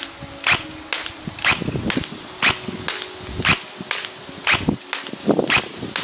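ARES AR308M airsoft electric gun with its V2 EFCS gearbox firing single shots in semi-automatic, a string of sharp cracks at about two shots a second.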